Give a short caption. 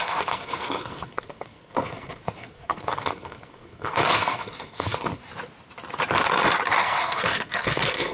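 Doll-clothes packaging being taken apart by hand: cardboard backing card and plastic fastenings rustling and scraping, with sharp snips and clicks as scissors cut the plastic ties free.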